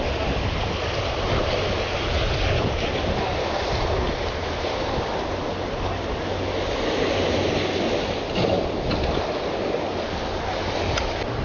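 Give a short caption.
Sea waves washing against a rock jetty, with steady wind buffeting the microphone.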